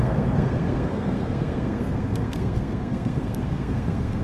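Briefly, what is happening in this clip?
An Alstom Citadis 403 tram passes close by.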